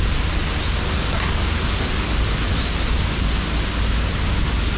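Dog slicker brush rustling through a miniature donkey's ear hair, under a steady hiss with a low rumble. Two short, high bird chirps, about a second in and about three seconds in.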